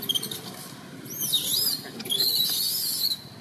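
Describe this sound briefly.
Baby long-tailed macaque crying.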